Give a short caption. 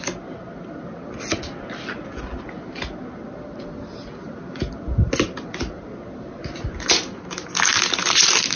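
Foil Magic: The Gathering booster pack wrapper being torn open and crinkled.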